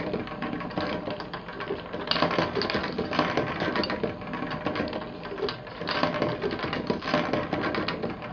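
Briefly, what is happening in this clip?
Steel and plastic balls rolling and clattering through a looped plastic toy marble run: a steady rattle with frequent sharp clicks as they strike the track and each other.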